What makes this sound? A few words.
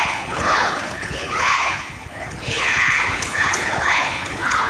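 children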